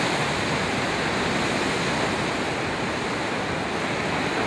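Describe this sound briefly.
Ocean surf: small waves breaking and washing through shallow water, a steady rushing that swells and eases slowly.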